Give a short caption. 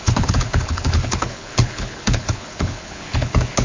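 Typing on a computer keyboard: a few scattered keystrokes.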